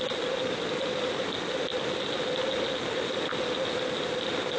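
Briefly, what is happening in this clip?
Underwater sound picked up by a submerged GoFish Cam: a steady hum and hiss with scattered faint clicks.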